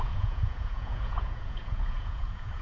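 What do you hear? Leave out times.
Wind buffeting the microphone in a gusty, uneven rumble, with water sloshing and a few brief knocks or splashes.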